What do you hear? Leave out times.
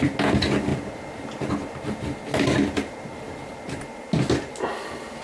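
Plastic bath overflow fitting handled and pressed into the overflow hole of an acrylic bathtub: irregular light knocks and clicks of plastic against the tub.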